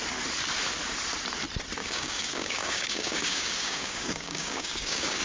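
Cross-country skis gliding and crunching over frozen snow: a steady hiss with irregular small crunches and squeaks, and a sharper knock a little under two seconds in.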